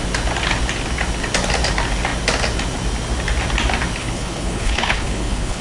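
Computer keyboard typing: a run of irregular key clicks that thins out near the end.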